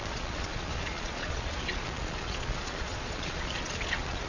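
Plastic spoon stirring PVA glue and water in a glass bowl, making faint, scattered small wet clicks and ticks over a low hiss.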